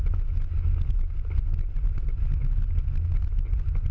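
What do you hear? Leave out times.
A Ford Mustang Boss 302's V8 engine and its tyres on a wet track, heard from inside the cabin at speed. It makes a steady low drone with no clear rise or fall in revs.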